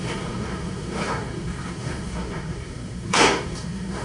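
A single sharp knock near the end, over a faint steady low hum of room tone.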